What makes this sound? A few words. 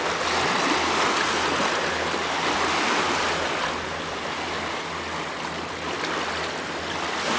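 lake waves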